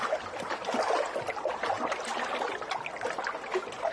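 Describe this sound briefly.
A crowded mass of small fish flapping and splashing, a dense irregular run of wet slaps and splashes.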